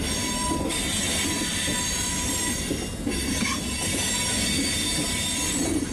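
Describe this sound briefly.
Covered hopper cars of a freight train rolling past close by: a steady rumble of steel wheels on the rails, with high-pitched wheel squeal that fades and returns.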